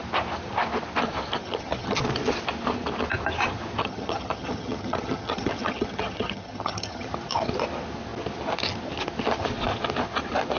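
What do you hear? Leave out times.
Close-miked chewing of mouthfuls of japchae rice (glass noodles with beef and vegetables over rice), a steady run of small clicks and smacks of the mouth.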